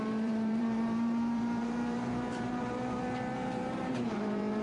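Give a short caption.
Honda Civic EG race car's four-cylinder engine heard from inside the stripped cabin, running hard at high revs with a fairly steady pitch.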